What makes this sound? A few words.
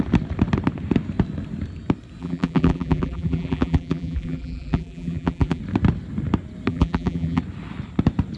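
fireworks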